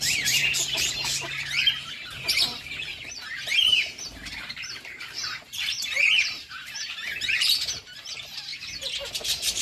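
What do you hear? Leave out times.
A flock of lovebirds chattering non-stop with overlapping high, shrill chirps and squawks, with bursts of wing flapping.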